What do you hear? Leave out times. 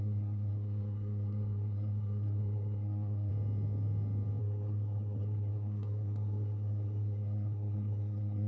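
Steady cabin noise of a CRJ-700's rear-mounted General Electric CF34-8C turbofans in the climb, heard from a seat near the tail: a strong, even low drone with faint steady engine tones above it.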